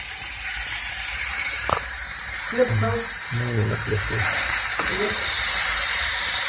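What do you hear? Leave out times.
Meat and vegetable skewers sizzling on a hot ridged grill pan.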